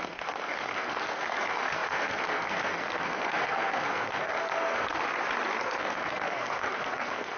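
Audience clapping in applause, breaking out suddenly and holding steady as dense, continuous clapping from many hands.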